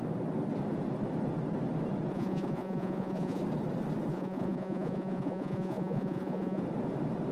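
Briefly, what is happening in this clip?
Steady cabin noise of an airliner in flight, an even rush that does not change, with a few faint clicks.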